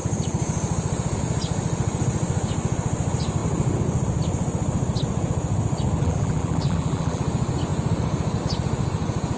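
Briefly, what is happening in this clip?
Outdoor ambience: a steady high insect drone over a low rushing noise.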